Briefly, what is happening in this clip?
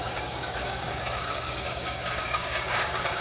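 Unique Art tin-lithographed O-gauge electric locomotive and tender running on tinplate track, its motor and gearing going steadily.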